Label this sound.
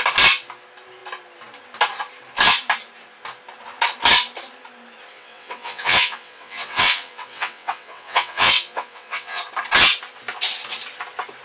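handling wood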